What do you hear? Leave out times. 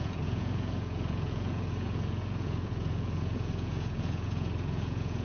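Gator utility vehicle's engine running steadily while the vehicle drives along a dirt trail, its low hum holding an even pitch and level.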